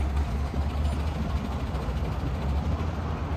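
Large vehicle engine idling, a steady low rumble, with a short hiss right at the start.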